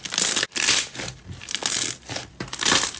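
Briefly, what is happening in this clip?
Hands squeezing and pulling apart a large lump of thick, pearly green slime.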